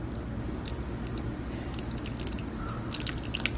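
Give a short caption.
Water poured slowly from a glass jug onto washed tapioca pearls in a glass bowl.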